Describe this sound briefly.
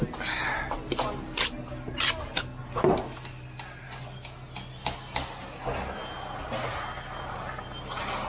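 Bricklaying work sounds: short scrapes and taps of a steel trowel on mortar and brick.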